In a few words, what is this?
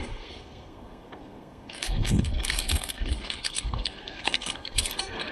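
climbing gear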